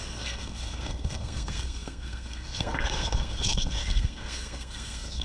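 Loose sheets of printer paper rustling and crackling as they are handled and turned, mostly in a cluster about halfway through, over a steady low hum.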